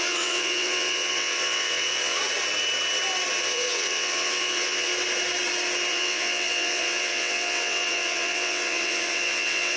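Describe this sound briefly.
Electric hand mixer on its stand bowl running steadily at one constant pitch, beating the Milo ice-cream mixture.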